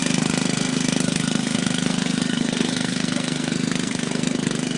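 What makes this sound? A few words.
mini dumper engine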